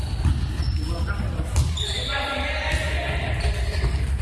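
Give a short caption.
Indoor futsal play echoing in a sports hall. The ball is kicked and bounces on the court with sharp thuds.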